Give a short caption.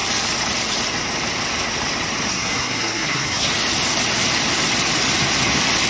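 Heavy diesel construction machinery running steadily: the engines of a concrete mixer truck and an excavator working side by side.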